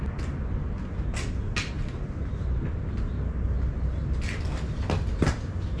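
A steady low rumble with a handful of short clicks and knocks scattered through it, the sharpest two close together about four and a half seconds in.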